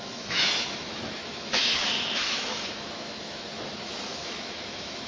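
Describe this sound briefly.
DKW12T six-head extrusion blow moulding machine running, with sharp hisses of compressed air venting from its pneumatics.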